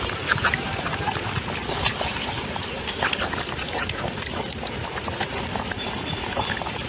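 Rhesus macaques making short, faint animal sounds over a steady outdoor hiss.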